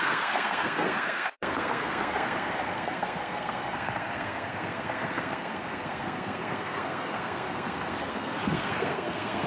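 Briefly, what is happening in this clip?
Jet airliner engines giving a loud, steady rush as a twin-engine widebody climbs away after takeoff.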